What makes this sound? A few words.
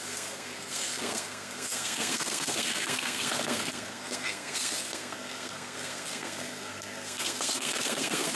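plastic balls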